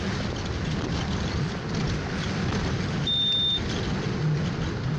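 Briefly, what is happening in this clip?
City bus heard from inside the cabin while driving: a steady engine run with road noise from the wet street, swelling and easing with speed.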